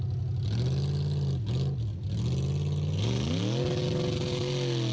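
A 6.0 LS V8 with headers, swapped into a Jeep Wrangler YJ, revving hard in deep water. The revs rise, dip twice, then climb and hold high about three and a half seconds in. A heavy splashing of thrown water joins in over the engine for the second half.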